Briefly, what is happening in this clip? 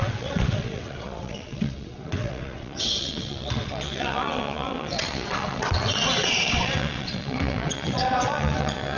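A basketball bouncing repeatedly on a hardwood gym floor during play, mixed with players' footsteps and shouted calls in a large gym hall.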